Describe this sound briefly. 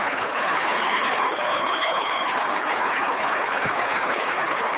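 A large crowd clapping steadily throughout, with cheers and raised voices rising above it now and then.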